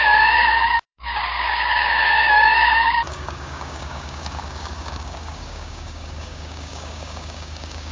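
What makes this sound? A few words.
tyre squeal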